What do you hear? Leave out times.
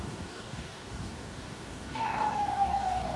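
Emergency vehicle siren wailing over street background noise.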